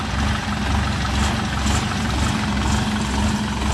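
Engine of a small tracked rice carrier idling steadily.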